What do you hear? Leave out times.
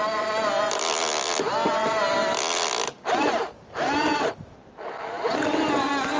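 Electric motor and gearbox of a Dickie Snow King RC snow groomer whining as it drives on its tracks and pushes snow with its blade, the pitch rising and falling with the throttle. The motor stops and starts several times, and there are a few brief, louder hissing bursts.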